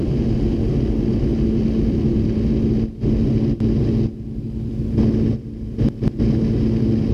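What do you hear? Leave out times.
Floatplane's piston engine and propeller at high power through takeoff and climb, heard inside the cabin: a loud, steady drone.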